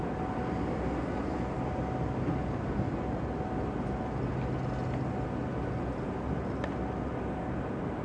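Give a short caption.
Steady outdoor background noise with a faint steady tone running through it, broken by a few short clicks.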